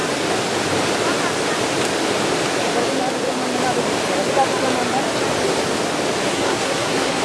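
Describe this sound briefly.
Steady rush of water pouring over a concrete weir on a stream, with faint voices of people talking in the background.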